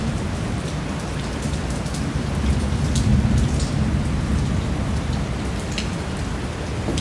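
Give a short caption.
Steady heavy rain falling on a city street and rooftops during a thunderstorm, with sharp drip ticks close by and thunder rumbling low throughout.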